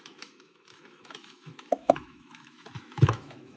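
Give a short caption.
Handling of small aluminium-bodied radiation detectors on a paper-covered table: light knocks and taps as one is set down and another picked up.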